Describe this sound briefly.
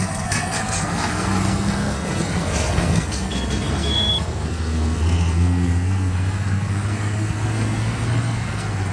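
Mixed road traffic passing close by: a bus, auto-rickshaws, motorcycles and cars, engines running and tyres on tarmac.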